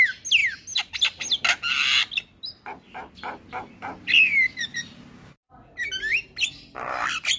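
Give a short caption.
Male Javan myna singing: fast chattering runs of clicks and harsh squawks mixed with whistled notes that slide up and down.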